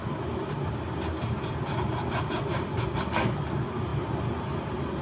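Small knife slicing through a red onion onto a wooden cutting board: a quick run of cuts, about four or five a second, that stops a little past halfway. A brief voice sound comes just at the end.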